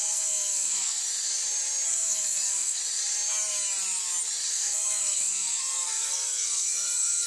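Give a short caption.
Angle grinder with a sanding disc grinding a steel knife blade: a continuous high motor whine that keeps wavering up and down in pitch as the disc bites and eases, over a loud grinding hiss of abrasive on steel.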